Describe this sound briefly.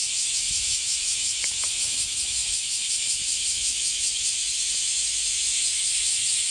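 Cicadas singing: a loud, steady, high-pitched buzz with a fast flutter running through it.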